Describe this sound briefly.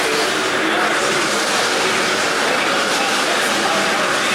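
Indistinct chatter of many people talking at once inside a large enclosed room, steady throughout.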